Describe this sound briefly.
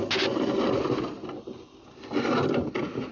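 Clattering and scraping of hard objects being handled, in several bursts of rapid clicks with quieter rustling between them.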